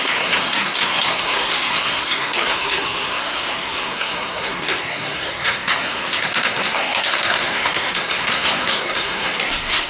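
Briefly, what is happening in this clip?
HO scale model trams running on the layout.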